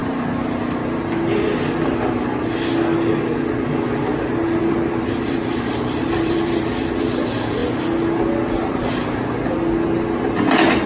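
Udon noodle-making machine running, its steel rollers pressing a sheet of dough, with a steady low hum that swells and fades in even stretches. Near the end come a few sharp knocks as the dough is handled on the machine's steel table.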